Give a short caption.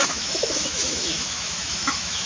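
Two short bursts of rapid pitched animal calls.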